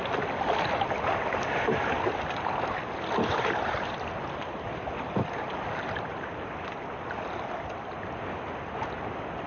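Choppy sea water sloshing and lapping against a small wooden paddle boat's hull in strong wind, a steady rush with a few light knocks in the first half.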